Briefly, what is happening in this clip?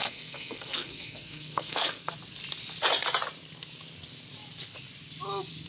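Oil palm fronds rustling and scraping as a long harvesting pole's blade hooks and drags through the palm crown.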